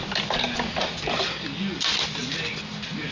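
Hand-cranked die-cutting and embossing machine being turned, the stacked plates and embossing sandwich rolling through under pressure with a run of irregular clicks and knocks.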